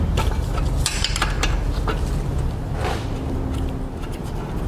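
Irregular metallic clinks and clicks of a hand wrench working at the drain plug cover on an outboard motor's lower leg, with a quick cluster of sharp clicks about a second in.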